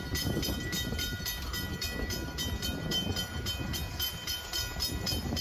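Low rumble of an approaching Norfolk Southern freight train, with a rapid, regular ringing about four times a second over it.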